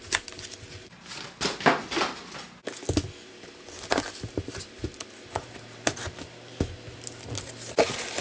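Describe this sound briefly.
Shipping boxes and plastic packing being torn open and crinkled: a quick, irregular run of tearing, rustling and knocks, sped up.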